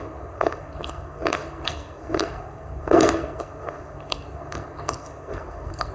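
Close-miked crunchy chewing of a hard, dry roasted slate piece: a string of irregular crisp crunches, the loudest about halfway through.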